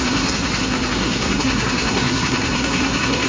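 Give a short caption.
2019 Evinrude 6 hp four-stroke outboard motor running.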